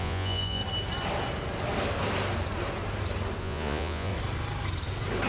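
Busy street-market ambience: motorbike and scooter engines running close by over a continuous low hum, with background chatter of shoppers and vendors. A brief high beep sounds about half a second in.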